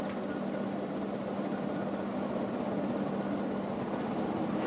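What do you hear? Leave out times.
Fasco Heat Cycler industrial ceiling fan running on high: a steady rush of air from the blades over a steady motor hum.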